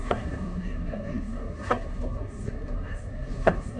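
Knife striking a plastic cutting board: three sharp, unhurried knocks about a second and a half apart, the last the loudest, over a low steady hum.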